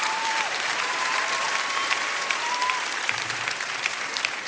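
Concert audience applauding and cheering, with a long whistle held about one to three seconds in; the applause thins out toward the end.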